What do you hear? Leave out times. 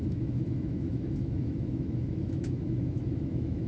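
Steady low rumble of a passenger airliner's engines and airflow, heard from inside the cabin.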